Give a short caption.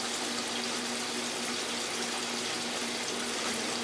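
Hot oil sizzling steadily in a small electric countertop deep fryer as floured jumbo shrimp are dropped in, with a few brief clicks and a steady low hum underneath.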